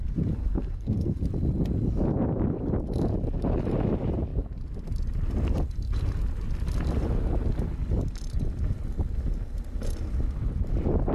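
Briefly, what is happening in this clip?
Dartmoor Primal 29er hardtail mountain bike riding a dirt singletrack: tyres rolling and rumbling over the trail, the bike knocking and rattling over bumps, with heavy wind noise on the camera's microphone.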